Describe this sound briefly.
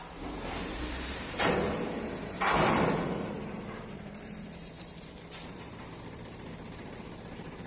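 Caterpillar 140GC motor grader's diesel engine running steadily.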